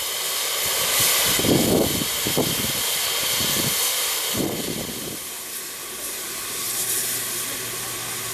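LNER Peppercorn A1 steam locomotive No. 60163 'Tornado' standing in steam, letting off a steady hiss of escaping steam. A few short low rumbles come in the first half, and a low steady hum joins about two-thirds of the way in.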